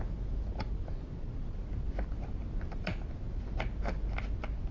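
Toy screwdriver turning a screw in a plastic take-apart toy truck: irregular light plastic clicks and taps, sparse at first, then a quicker run of them in the second half.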